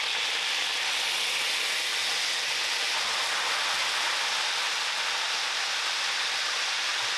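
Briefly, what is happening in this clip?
Whole chicken searing in hot oil in a large pot, sizzling steadily and loudly.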